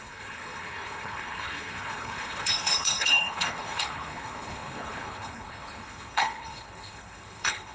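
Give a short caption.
Shop press being worked while a connecting rod and crank pin are pressed into a motorcycle crankshaft flywheel, here a Honda Dash crank with a Yoko rod.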